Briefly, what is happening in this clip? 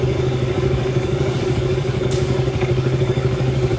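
KTM single-cylinder engine running steadily in gear on a stand, turning the rear wheel. The owner hears a "kees kees" squeak as the wheel turns, a squeak traced to worn-out wheel bearings.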